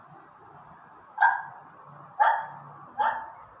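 A woman imitating hiccups: three short, sharp hiccup sounds about a second apart.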